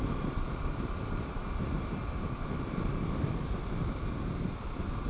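A Harley-Davidson Pan America Special's 1252 cc 60-degree V-twin running steadily at highway cruising speed, about 70 mph. Its drone is mixed with a continuous low rush of wind and road noise.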